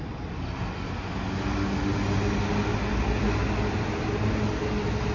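Wind rumbling on the microphone, with a steady engine drone that comes in about one and a half seconds in and grows louder.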